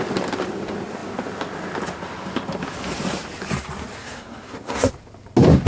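A cardboard carton being slid up off a plastic-bagged speaker: a steady rustle of cardboard rubbing on plastic with small crinkles. It ends in a sharp knock about four and a half seconds in and more knocks just before the end.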